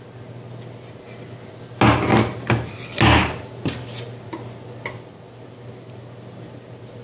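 Handling noise: a quick cluster of clicks and knocks about two seconds in, the loudest a second later, then a few lighter clicks. A faint steady low hum runs underneath.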